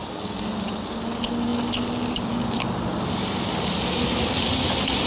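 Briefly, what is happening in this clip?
Beef sirloin sizzling on a hot grill pan. The sizzle grows steadily louder, with a few sharp pops and clicks.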